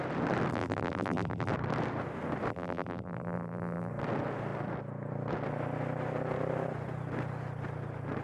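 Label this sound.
motorcycle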